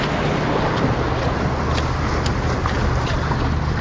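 Wind on the microphone over surf against jetty rocks, with a steady low engine drone underneath and a few light, sharp taps scattered through.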